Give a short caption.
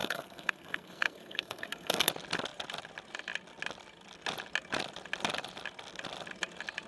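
Specialized Stumpjumper mountain bike riding dirt singletrack, heard through its frame: tyres rolling on the trail with frequent knocks and rattles as the bike goes over bumps.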